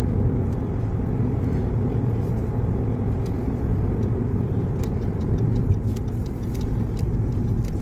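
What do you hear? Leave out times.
Steady low rumble of a car driving, engine and tyre noise heard from inside the cabin.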